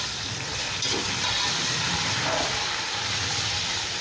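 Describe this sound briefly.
Chicken with tomatoes, green chillies and ginger-garlic paste sizzling as it fries in a cooking pot, the first stage of frying the meat for pulao.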